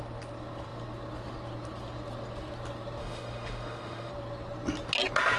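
A steady low hum, then a short cluster of sharp knocks and rattles about four and a half seconds in as a metal-hooped dip net holding a crappie is handled.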